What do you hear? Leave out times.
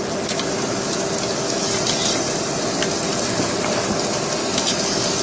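N-scale model train running on its track: the locomotive's small electric motor gives a steady whine over a running rattle, with a few light plastic clicks.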